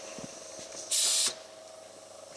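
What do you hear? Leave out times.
Bespoke pot-removal machine, fed by a hose, squashing a tree's growing pot.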